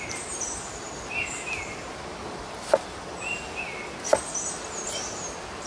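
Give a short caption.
A curved steel cleaver striking a wooden cutting board as onion and garlic are cut.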